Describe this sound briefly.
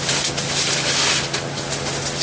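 Light, irregular rustling and scraping of the white protective wrap on a 27-inch iMac as it is handled and pulled off, over a faint steady low hum.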